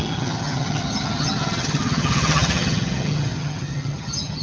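A small-engined motor vehicle, likely a motorcycle, drives past. Its engine grows louder to a peak about two and a half seconds in, then fades away.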